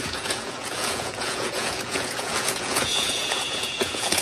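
Crumpled packing paper rustling and crinkling, with the cardboard flaps of the box scraping, as the box is unpacked by hand.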